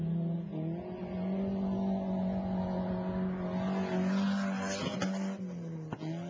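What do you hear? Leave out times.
Rally car engines revving hard on a dirt course, the pitch dropping and climbing again with each lift and stab of the throttle.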